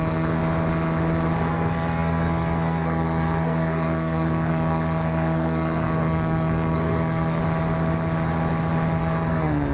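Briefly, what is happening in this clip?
Onboard sound of a radio-controlled flying wing's motor and propeller running at a steady pitch over wind rush.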